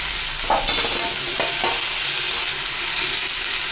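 Chopped pumpkin leaves being added to a frying pan of hot oil, sizzling steadily, with a few light knocks and clicks about a second in.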